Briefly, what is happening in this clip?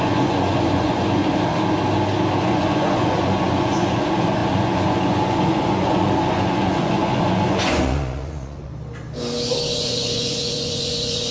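Ransome 200P welding positioner's electric drive motor and gearbox running steadily with a dense mechanical rumble as the table moves.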